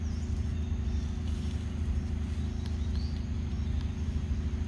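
A steady low rumble and hum, with a few faint high bird chirps and small clicks over it.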